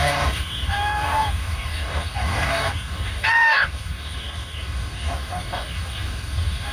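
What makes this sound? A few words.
goose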